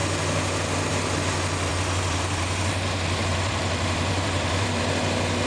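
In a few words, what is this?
car engine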